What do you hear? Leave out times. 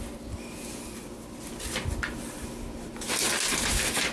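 Fabric being handled on a cutting mat: cut pieces rustle and slide as they are laid together and smoothed.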